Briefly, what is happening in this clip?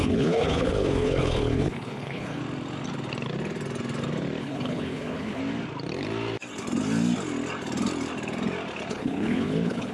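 Husqvarna TE300 two-stroke enduro bike engine revving up and down in quick blips, over and over, as it is ridden over rocky single track.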